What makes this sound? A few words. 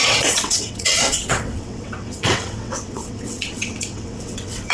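whisk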